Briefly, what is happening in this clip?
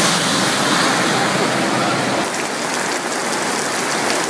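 Heavy rain pouring onto a waterlogged street as a steady hiss of falling and splashing water.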